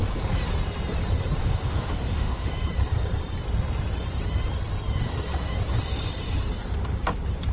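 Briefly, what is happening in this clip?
A boat's engine runs steadily under way while trolling, with heavy wind rumble on the microphone.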